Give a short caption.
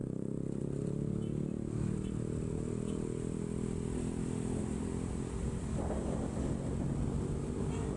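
Motorcycle engine running steadily while riding in traffic.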